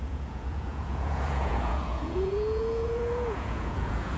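Road traffic: a vehicle passes with a swelling rush of tyre noise over a steady low rumble. About two seconds in there is a brief tone, rising slightly in pitch, that lasts just over a second.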